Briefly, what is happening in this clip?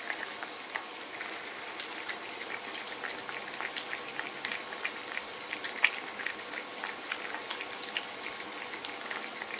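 Cats eating wet cat food from glass bowls: faint wet licking and chewing with irregular small clicks of tongue and teeth against the glass.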